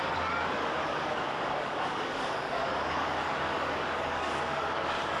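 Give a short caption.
Street ambience: a steady drone of vehicle noise with a low hum and faint background voices.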